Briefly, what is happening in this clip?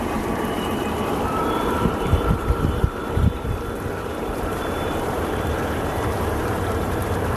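O scale three-rail model freight train rolling along its track, its wheels clattering.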